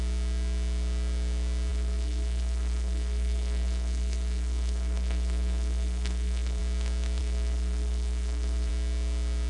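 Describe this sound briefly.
Steady electrical mains hum.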